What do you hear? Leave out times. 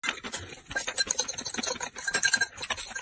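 Eating sounds: chopsticks clicking and scraping against a glass bowl, with chewing.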